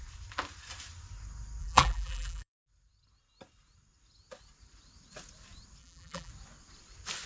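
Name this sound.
striking tool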